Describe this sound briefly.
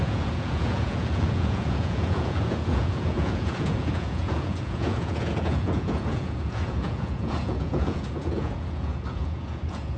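A freight train rolling past, its wagons rumbling and its wheels clicking over rail joints.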